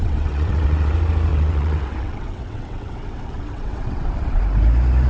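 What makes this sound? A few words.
diesel engine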